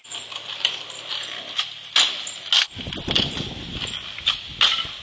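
Kick scooter clattering on asphalt: a string of sharp clacks from the scooter's wheels and deck hitting the ground as it is hopped and landed, the loudest about two seconds in. From about three seconds in, the wheels rumble as the scooter rolls.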